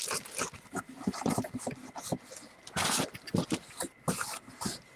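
Clear plastic bag around a jersey crinkling and rustling as it is handled, with scattered small clicks and a louder rustle about three seconds in.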